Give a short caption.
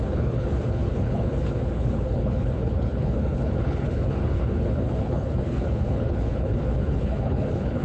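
Cabin running noise of an E531-series electric train at speed: a steady low rumble of wheels on rail with a faint steady hum.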